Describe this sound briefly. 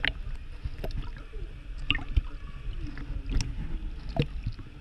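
Water splashing and sloshing around swimmers in a pool of water: a run of irregular sharp splashes.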